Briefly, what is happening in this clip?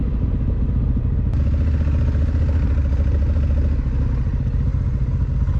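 Motorcycle engine running as the bike rides along a dirt trail.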